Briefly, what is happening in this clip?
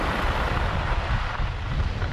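Wind buffeting a skier's camera microphone at speed, mixed with the hiss and scrape of skis on groomed snow.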